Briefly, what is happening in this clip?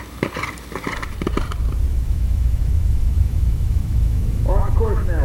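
Low, uneven rumble of wind buffeting the camera microphone across an open field.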